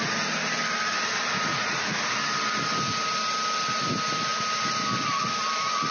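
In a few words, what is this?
vacuum cleaner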